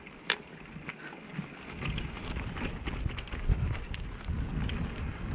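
Mountain bike descending a dirt trail: tyres rumbling over the ground and wind buffeting the microphone, with scattered sharp clicks and rattles from the bike. One sharp click comes about half a second in, and the rumble grows louder from about two seconds in.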